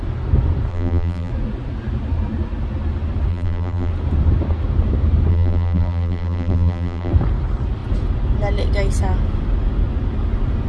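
Steady low rumble of a car driving, heard from inside the cabin, with a brief snatch of voice about eight and a half seconds in.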